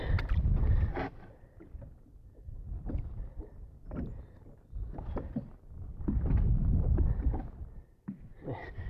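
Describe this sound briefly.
Lake water sloshing and splashing against the side of a boat as a muskie is held in the water by hand and revived before release, with an uneven low rumble throughout.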